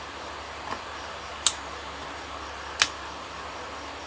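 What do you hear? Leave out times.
A few sharp clicks of a small screwdriver working the screws in the plastic housing of a Bluetooth speaker, three clear ones and a fainter one, over a steady low hum.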